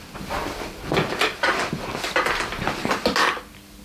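A person walking up to a wooden chair and sitting down: an irregular run of soft knocks, scuffs and creaks of the chair and clothing, loudest in the second half and ending shortly before the end.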